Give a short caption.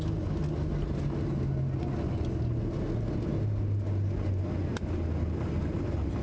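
Inside the cabin of a Boeing 737-800 decelerating on the runway after touchdown.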